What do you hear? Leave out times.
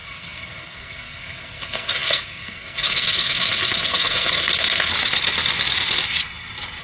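Carbon-fibre propeller blade being rubbed back and forth on sandpaper, in two long stretches of steady rasping, to take weight off its heavy side for balancing.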